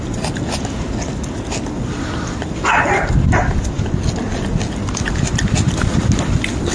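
A short animal call about two and a half seconds in, followed by a weaker second one, over faint rustling and scattered light clicks.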